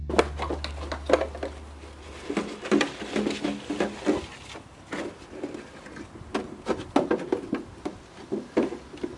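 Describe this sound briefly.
Plastic milk bottle clattering and scuffing in irregular knocks as an Airedale puppy bites it and pushes it about.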